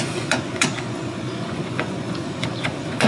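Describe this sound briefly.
Hand tools clicking on the bolts as the smaller RV waste valve is fastened to its flange.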